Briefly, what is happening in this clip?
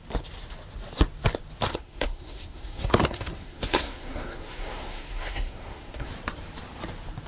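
A tarot deck being shuffled by hand: many quick, irregular clicks of cards against each other.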